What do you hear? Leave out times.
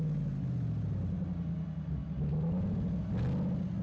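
Toyota off-road truck's engine running steadily at a fast idle.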